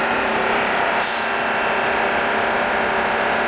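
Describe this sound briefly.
R68 subway train standing in the station with a steady hum from its equipment and scattered clanks and clicks.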